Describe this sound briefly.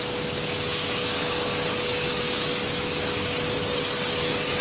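Glass bottle-forming machine running on the factory floor: a loud, steady hiss with a constant mid-pitched tone underneath.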